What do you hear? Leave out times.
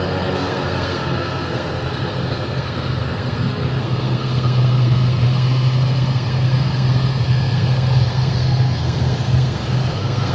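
Twin-turboprop airliner's engines and propellers running as it taxis and turns on the runway: a steady, loud propeller drone.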